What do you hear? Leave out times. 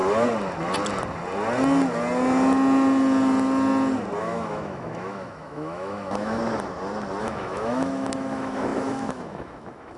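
Arctic Cat snowmobile's two-stroke engine revving up and down again and again as the throttle is worked, with a few longer held high runs.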